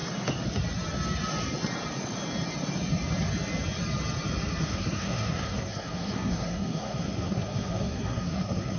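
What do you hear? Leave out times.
Steady low outdoor background rumble, with no clear sound from the bird.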